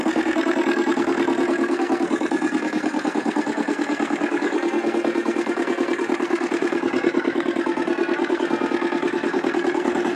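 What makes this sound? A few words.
diesel engine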